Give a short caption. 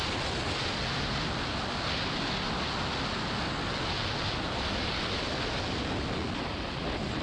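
Loud, steady wind roar over a helmet-mounted action camera's microphone as a skier runs straight downhill at up to about 100 km/h.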